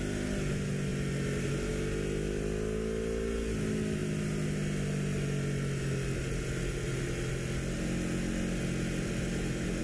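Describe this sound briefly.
Aprilia RSV4 1100 Factory's V4 engine through an Akrapovic exhaust, heard on board while riding: the engine note falls and rises with the throttle through the bends.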